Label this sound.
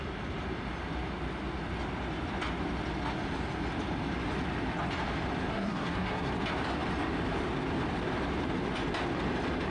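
freight train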